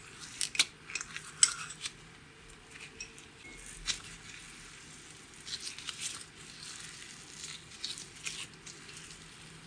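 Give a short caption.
Clear slime mixed with loose green glitter being pressed and kneaded by fingers, giving irregular sticky crackles, clicks and small pops.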